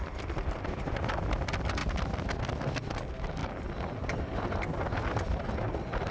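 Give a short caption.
Vehicle driving over a rough dirt track: a steady rumble of tyres and engine with frequent rattling clicks, and wind buffeting the microphone.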